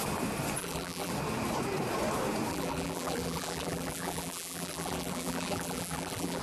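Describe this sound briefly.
Shinkansen station platform ambience: a steady noise of trains and the busy station.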